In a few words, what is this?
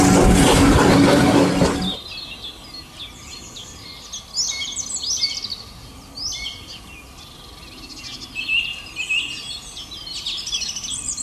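birdsong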